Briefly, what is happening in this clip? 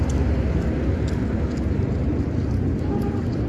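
Street traffic noise from passing cars and auto-rickshaws: a steady low rumble with a few faint clicks.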